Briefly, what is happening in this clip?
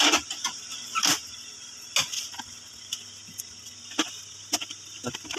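Plastic printer housing being handled and fitted back together.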